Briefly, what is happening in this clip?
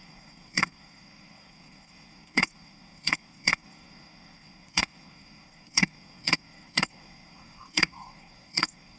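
Computer mouse button clicking, about thirteen single clicks spaced irregularly, with silence between them.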